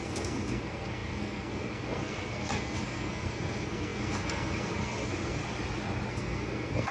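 Steady fan-like hum from the open oven while a metal loaf pan is slid out over the oven rack, with a light knock about three seconds in and a louder metal clatter near the end.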